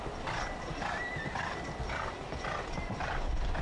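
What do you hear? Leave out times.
A horse cantering on a sand arena.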